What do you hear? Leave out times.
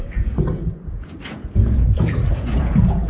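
Water sloshing and splashing against the side of a small boat, with scattered knocks and handling noise, as a hooked gurnard is reeled to the surface and brought aboard.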